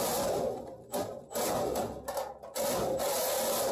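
Makita reciprocating saw cutting through the triple-thickness sheet metal at the bottom of a furnace cabinet. It runs loud in bursts, easing off briefly about half a second in, again near the middle, and near the end.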